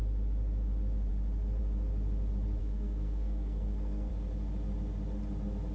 Svalbard, Svalbard and Jan Mayen - the carbon storage
The University of Longyearbyen have a co2 storage project which was under testing one day that I passed by.
Longyearbyen, Svalbard and Jan Mayen, 29 September